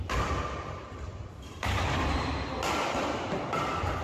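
Badminton rackets striking the shuttlecock in a fast doubles rally: four sharp hits, the loudest about two seconds in, each ringing out in the hall's echo.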